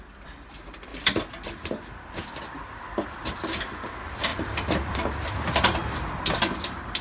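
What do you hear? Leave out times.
A freshly cut turkey's death throes in a metal killing cone: irregular knocks, clatters and flapping as the bird kicks and beats against the cone and its board.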